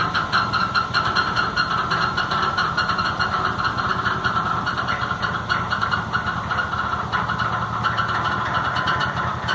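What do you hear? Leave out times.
Narrowboat engine idling with a steady, even throb.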